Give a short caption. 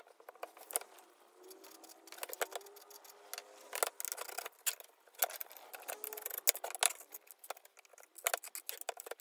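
Irregular metal clicks, clinks and scrapes as a rusty rifle is taken apart by hand: pliers working corroded screws, and small screws, washers and steel parts knocking against each other and being set down.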